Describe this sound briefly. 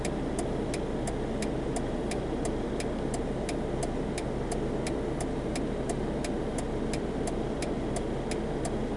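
Car cabin noise while driving: a steady engine and road rumble.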